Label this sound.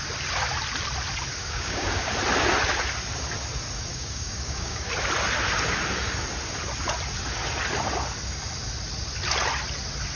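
sea waves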